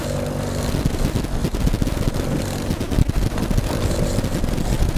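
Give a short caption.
Fishing boat's motor running steadily while trolling, a constant hum, with wind buffeting the microphone.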